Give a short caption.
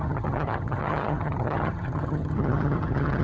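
Wind buffeting the microphone at an open car sunroof, over the low rumble of the car driving slowly.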